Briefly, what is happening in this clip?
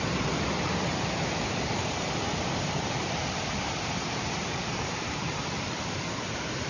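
A tall waterfall in heavy flow, its water rushing over the brink in a steady roar of noise.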